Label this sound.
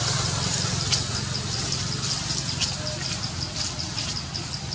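insect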